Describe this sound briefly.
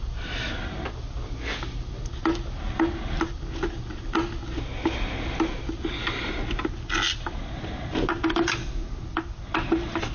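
Screwdriver backing out the small screws that hold the coil cover on a Chevy small-block's HEI distributor cap: scattered clicks, scrapes and little rattles of the tool and screws against the cap, over a steady low hum.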